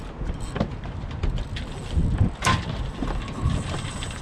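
Wind buffeting the microphone in gusts, a low rumble that swells and fades, with a few light knocks and one sharp click about two and a half seconds in.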